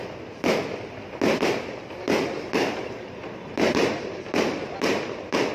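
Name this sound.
fireworks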